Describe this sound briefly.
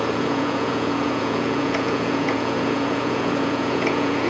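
Metal lathe running while a 3/8-inch high-speed-steel twist drill cuts into a spinning 316L stainless steel workpiece lubricated with cutting oil. It makes a steady machine hum under a constant cutting noise.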